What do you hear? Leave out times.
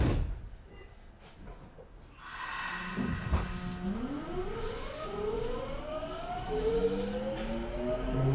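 A subway train pulling away from a station.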